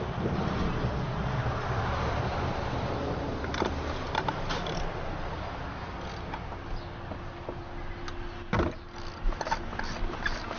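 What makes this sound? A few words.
boat hardware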